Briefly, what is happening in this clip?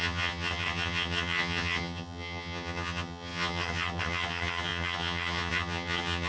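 Small folding pocket saw cutting through a dead branch in quick back-and-forth strokes of the blade's teeth rasping on wood.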